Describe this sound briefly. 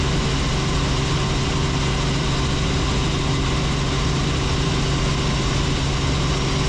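Helicopter in flight: steady engine and rotor noise with a constant low hum, unchanging throughout.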